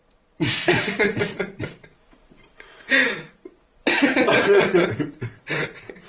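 A man's soft laughter in short breathy bursts, with a louder stretch of laughing about three and a half seconds in.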